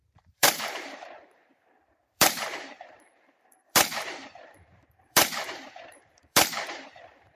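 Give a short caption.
Seven 9mm shots from a Glock 43 pistol.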